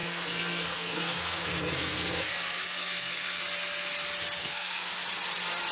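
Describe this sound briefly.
Electric angle grinder running steadily with a motor whine and hiss as it cuts into plywood.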